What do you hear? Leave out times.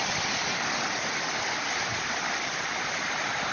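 Sea surf washing onto a rocky shore.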